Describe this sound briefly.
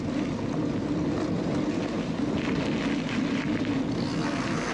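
Mountain bike rolling along a forest singletrack, heard from an onboard camera: a steady rush of wind and tyre noise, with a few sharp knocks as the bike goes over bumps.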